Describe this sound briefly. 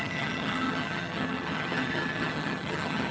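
Double-stack intermodal container freight train rolling past at close range, its steel wheels running steadily on the rails with high wheel squeal throughout.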